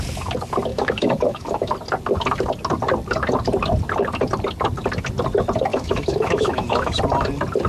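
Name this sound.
water lapping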